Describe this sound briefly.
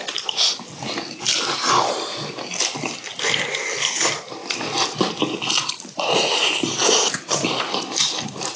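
Close-up eating sounds: chewing and mouth noises from two people eating braised yellow croaker and rice, with scattered light clicks of chopsticks and metal spoons against stainless steel bowls.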